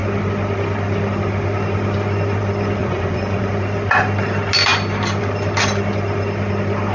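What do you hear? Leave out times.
A steady low electrical hum throughout.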